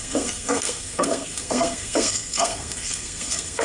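Wooden spatula stirring and scraping grated coconut around a nonstick pan, in short repeated strokes about twice a second, over a light sizzle as the coconut roasts in coconut oil toward brown.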